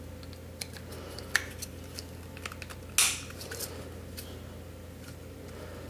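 Small clicks and taps of a Glock 19 frame and its beavertail being handled and hooked together by hand, with one louder brief scrape about three seconds in, over a low steady hum.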